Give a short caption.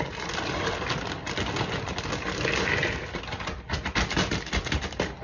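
Plastic bag of pre-shredded coleslaw mix crinkling as the shredded cabbage is tipped and rustles into a bowl: a dense run of small, irregular crackles and clicks.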